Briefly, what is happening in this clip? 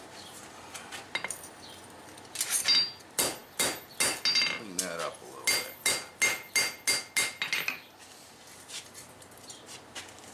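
Hand hammer driving a drift through a punched hole in hot steel on an anvil, enlarging the hole.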